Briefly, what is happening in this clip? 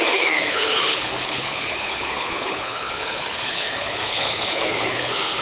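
Radio-controlled touring car being driven, its motor whine rising and falling in pitch again and again as the throttle opens and closes, over a steady hiss.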